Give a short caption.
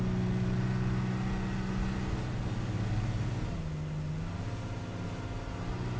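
Boat engine running steadily at speed through choppy water, with wind and rushing water from the hull.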